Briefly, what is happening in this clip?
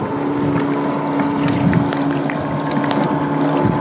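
Motorboat engine running steadily, a held hum with a few light knocks over it.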